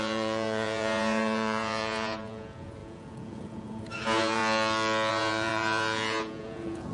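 Costa Fortuna cruise ship's horn sounding two long blasts, each a little over two seconds, with a pause of about two seconds between them.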